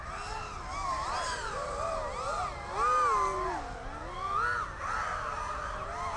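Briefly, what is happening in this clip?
FPV racing quadcopter motors and propellers whining, their pitch sweeping up and down quickly with the throttle.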